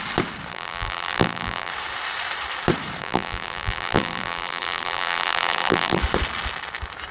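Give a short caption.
Itria Fireworks aerial display.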